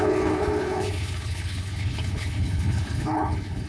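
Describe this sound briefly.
Nathan K5LA five-chime air horn on an Amtrak GE P42DC locomotive, blown in a slight hornshow: about six long blasts of varying length with short breaks.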